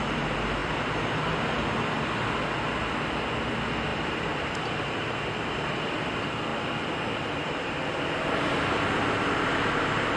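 Steady workshop machinery noise, a dense even din without distinct strokes or tones, a little louder from about eight seconds in.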